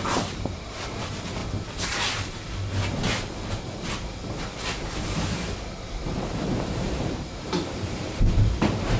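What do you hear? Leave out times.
Soft swishing footsteps of tabi-socked feet sliding over tatami mats, with the rustle of hakama and kimono as a person rises and walks.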